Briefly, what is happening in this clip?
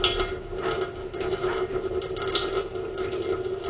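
A thin stream of tap water falling into a metal pan in a stainless steel sink: an irregular patter of drips and small splashes, with a few sharper splashes, over a steady hum.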